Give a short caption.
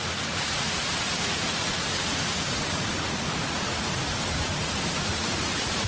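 Small waterfall pouring over a ledge into a stream: a steady rushing of falling water.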